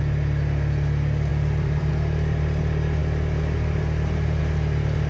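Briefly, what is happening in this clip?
Motor vehicle engine running steadily at low speed as it drives, a constant low drone.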